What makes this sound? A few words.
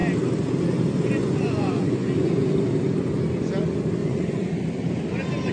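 motorcycle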